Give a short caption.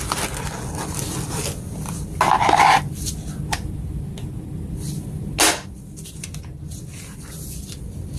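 Handling noise from a plastic cordless-tool battery and its charger: scattered clicks, knocks and rustling as the battery is taken off the charger and set down.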